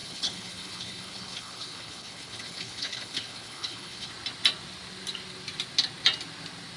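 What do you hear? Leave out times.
Steel combination wrench clicking and clinking on the nuts of a U-bolt clamp as they are turned and tightened.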